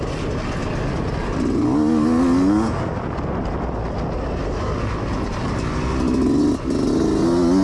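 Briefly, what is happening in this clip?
Yamaha YZ125X 125 cc two-stroke dirt bike engine being ridden hard, revving up and down.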